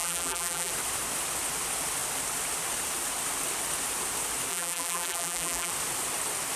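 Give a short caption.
A small wild mountain stream rushing and splashing in an even, unbroken hiss of water.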